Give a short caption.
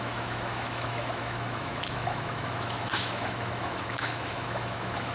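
Steady outdoor poolside ambience: a low hum with a faint trickle of water, typical of a swimming pool's circulation.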